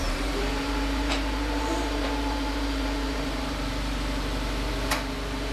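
Mitsubishi Lancer Evolution X's turbocharged four-cylinder engine idling steadily just after being started, with a single sharp click about four and a half seconds in.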